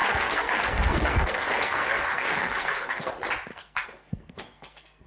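Audience applauding at the end of a talk. The applause dies away about three and a half seconds in, leaving a few scattered claps.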